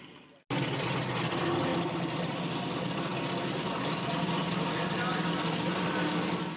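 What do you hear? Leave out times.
Drag cars' engines revving hard.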